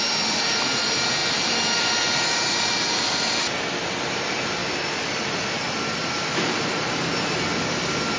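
Handheld die grinder running steadily at high speed with a high whine and hiss while hand-polishing a steel mould cavity. About three and a half seconds in, the high hiss cuts off abruptly, leaving a lower steady machine noise.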